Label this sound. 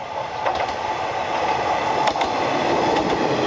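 diesel railcar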